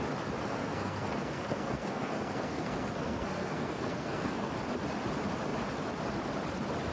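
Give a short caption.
Shallow rocky stream pouring over a low stone ledge in a small cascade: a steady rush of splashing water.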